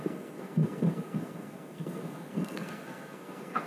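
Irregular soft, dull low thumps over the steady background noise of a large hall.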